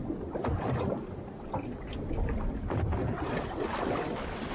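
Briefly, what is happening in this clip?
Wind on the microphone and water moving against a small boat's hull.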